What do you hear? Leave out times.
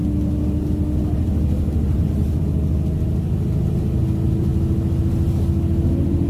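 Alexander Dennis Enviro400 diesel double-decker bus heard from inside the passenger saloon, its engine and driveline running steadily under way.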